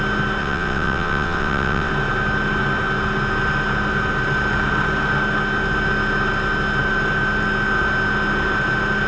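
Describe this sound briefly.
McDonnell Douglas MD500C helicopter's turbine engine and rotor running steadily in a low hover, heard from inside the cockpit: a constant high whine over a steady rotor drone.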